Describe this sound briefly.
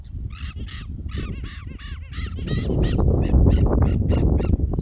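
A bird giving rapid, harsh squawking calls in quick runs.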